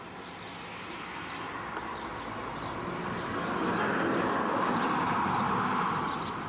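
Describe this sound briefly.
A vehicle passing by.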